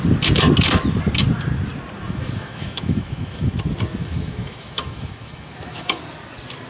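Socket and extension bar turning a motorcycle's oil drain bolt back in by hand: a quick cluster of metal clicks about half a second in, then single light ticks roughly once a second.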